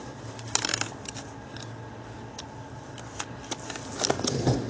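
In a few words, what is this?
footsteps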